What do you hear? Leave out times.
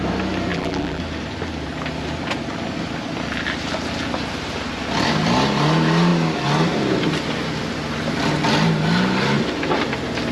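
Jeep Wrangler engine revving up and down several times as it works a trail.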